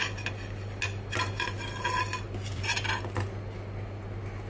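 Ceramic dishes clinking and knocking as they are handled, about half a dozen light clicks between one and three and a half seconds in, over a low steady hum.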